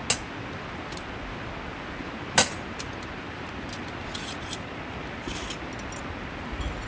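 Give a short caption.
Sparse light metallic clicks and clinks from a folded Firebox camp stove's metal panels being handled.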